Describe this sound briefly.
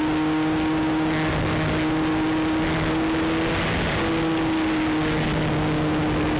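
Electric motor and propeller of a Carbon-Z Yak 54 RC aerobatic plane, heard from its onboard camera as a whine over heavy wind rush on the microphone. The pitch climbs in steps, holds steady.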